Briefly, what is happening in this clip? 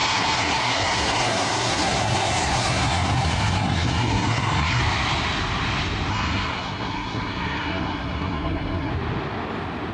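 Pakistan International Airlines Boeing 747's four jet engines at take-off power.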